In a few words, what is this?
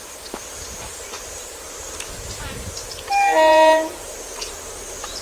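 train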